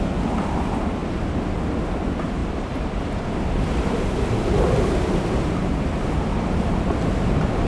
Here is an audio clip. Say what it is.
Soundscapes > Nature
Recording of 10 Beaufort winds, storm conditions with very high waves (29-41 feet), dense foam streaks, and reduced visibility at sea. 10 Beaufort winds are equivalent to 55-63 mph or 89-102 km/h. This is a field recording, on the island of Tinos, Greece. Recorder used: ZOOM H2essential in a special foam-protected housing to guard the equipment from the wind and the sea spray.
wind, gale-force, 10, ambience, field-recording, Beaufort